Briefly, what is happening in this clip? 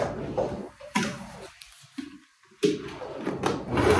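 Sewing machine stitching a seam through thick coat fabric and pocket lining.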